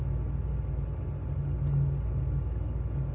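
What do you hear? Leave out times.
Steady low background hum in a small room.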